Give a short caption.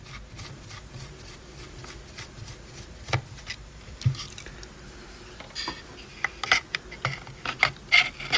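A small screwdriver and fingers working on a circuit board inside a plastic case make faint scraping and rubbing, with a few light clicks.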